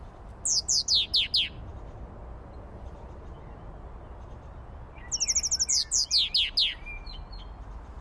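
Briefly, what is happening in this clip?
European goldfinch singing in short bursts of high, rapid twittering trills and quick downward-sliding notes.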